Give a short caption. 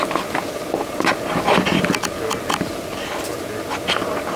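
Lyrebird scratching and raking through dry leaf litter.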